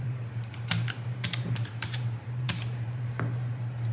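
Irregular light clicks and taps from hands working at a desk, over a steady low hum.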